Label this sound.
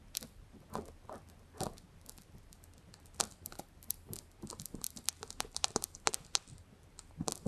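tweezers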